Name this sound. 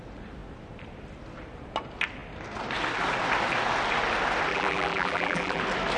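applause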